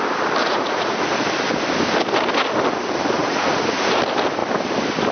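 Strong wind buffeting the microphone in a loud continuous rush, over rough surf breaking and washing.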